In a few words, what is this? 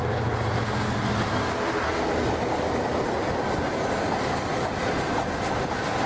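freight train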